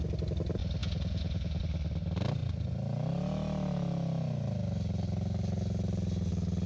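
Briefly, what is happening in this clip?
The Kawasaki Ninja 650 parallel-twin motorcycle engine of a home-built off-road kart, revving up and down as the kart pulls away and drives across rough ground.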